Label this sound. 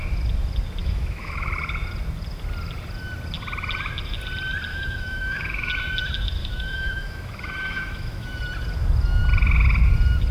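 frog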